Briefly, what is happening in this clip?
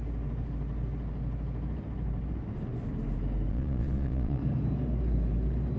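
Cabin noise inside a moving Metronit articulated bus: a steady drivetrain hum with road and rattle noise.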